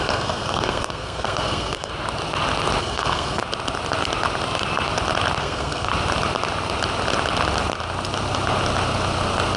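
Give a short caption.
Heavy rain pouring down, with many sharp taps of drops striking hard surfaces.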